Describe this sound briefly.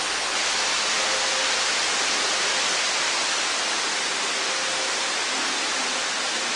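Underground cave stream rushing over rocks, a loud, steady rush of water.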